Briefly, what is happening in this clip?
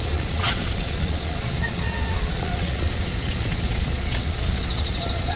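A rooster crowing.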